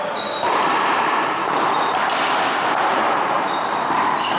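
A one-wall paddleball rally: sharp, echoing cracks of a paddle hitting the rubber ball and the ball striking the wall and floor, about one every half second to a second. Short high squeaks come in between.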